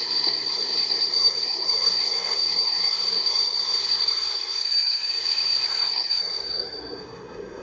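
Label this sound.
train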